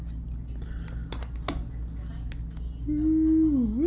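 A few light clicks and taps of hard plastic card holders being handled on a table, then near the end a person's voice holds one long note for about a second, dipping and rising at the end.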